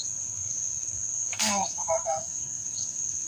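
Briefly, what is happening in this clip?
Steady high-pitched drone of insects.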